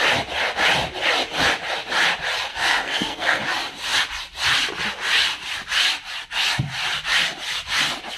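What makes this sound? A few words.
scrubbing brush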